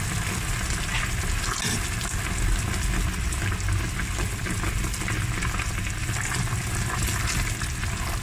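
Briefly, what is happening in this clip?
Koesisters bubbling in a pan of boiling sugar syrup spiced with cinnamon sticks, cardamom pods and naartjie peel, making a steady sizzling fizz. A metal slotted spoon clinks sharply against the pan several times as the koesisters are lifted out.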